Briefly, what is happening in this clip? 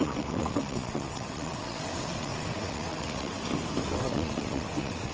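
Outdoor road-traffic ambience: a steady low rumble with irregular light knocks scattered through it. The level crossing's warning tones are not sounding yet.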